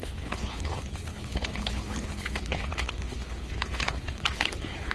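Footsteps in loose slide sandals on a hard floor: irregular slaps and clicks, several a second, over a low rumble from the handheld camera being carried.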